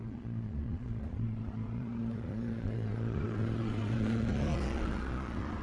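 A road vehicle passing by: a low engine hum and tyre noise that grow louder to a peak about four and a half seconds in, then fade.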